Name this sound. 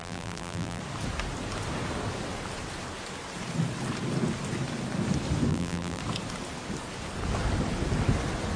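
thunderstorm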